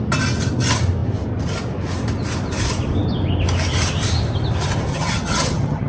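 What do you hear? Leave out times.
Handling noises: a couple of sharp knocks as a bowl is covered and set down.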